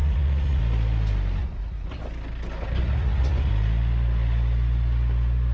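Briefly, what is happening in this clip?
Yanmar EF514T 51-horsepower diesel tractor engine running steadily while the tractor pushes soil with its blade.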